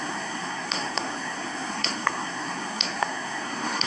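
Three quiet pairs of clicks about a second apart, with one more click at the end, from the push button on a plug-in timer switch being pressed. Each press steps the timer on to the next 5, 15, 30 or 60-minute setting.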